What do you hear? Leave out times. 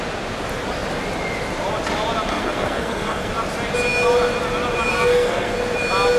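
Track-cycling start-clock countdown beeps.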